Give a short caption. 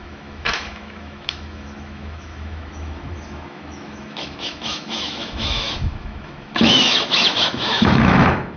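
Cordless drill driving a screw through a pine batten into wooden door boards: a few short bursts of the drill.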